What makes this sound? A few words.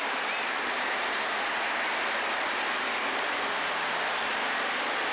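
monster truck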